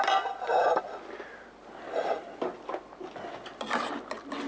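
A metal tray clanks down on the counter with a short ringing note, then the clinks and scrapes of a spoon being worked in a stainless steel cooking pot.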